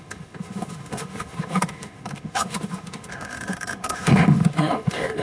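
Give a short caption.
Hand and hex-key handling noise inside the enclosed plastic body of a Tiko 3D delta printer: irregular clicks, knocks and scraping against plastic and metal parts.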